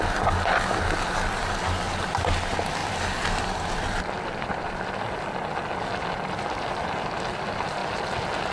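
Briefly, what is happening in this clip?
Metal utensil clinking against the side of a metal cooking pot while stirring vegetables.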